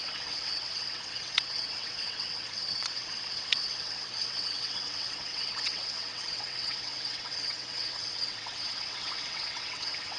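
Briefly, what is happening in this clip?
Air-stone bubbler running in a shallow water dish of gravel: steady bubbling and trickling of water, with a few small clicks. Under it sits a low hum, and over it a steady high whine.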